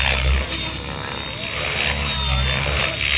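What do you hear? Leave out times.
Electric radio-controlled helicopter (Mikado Logo) flying aerobatics: rotor noise and a high motor whine that surge and ease with the manoeuvres, with voices in the background.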